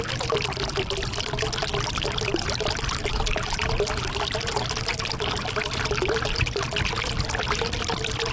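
Water pouring steadily from a two-litre plastic pop bottle into a plastic bucket, a continuous splashing stream.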